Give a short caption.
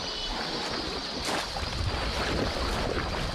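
Shallow muddy pond water sloshing and splashing as people wade through it and work bamboo polo fish traps.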